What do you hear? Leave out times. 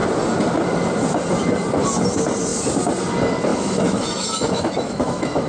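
NJ Transit passenger coaches rolling past at close range, a steady wheel-on-rail rumble broken by many short clacks and several brief high-pitched wheel squeals.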